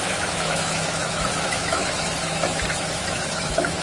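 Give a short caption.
Ghevar batter frying in very hot ghee in a steel pot, the ghee sizzling and bubbling loudly and steadily, with a steady low hum underneath.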